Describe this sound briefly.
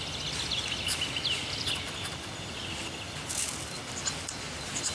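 Hedgehogs feeding on fallen apples in grass, heard faintly as scattered small clicks and crunches over a soft outdoor hiss.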